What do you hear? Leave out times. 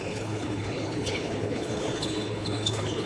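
Badminton hall ambience between rallies: a steady low hum with a few faint, scattered taps and brief squeaks, the sound of shuttlecock hits and court shoes on the wooden floor.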